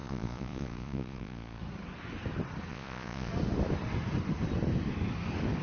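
Wind buffeting the phone's microphone: a low, fluttering rumble that gets louder a little over halfway through.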